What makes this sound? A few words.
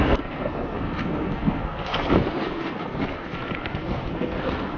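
water and wind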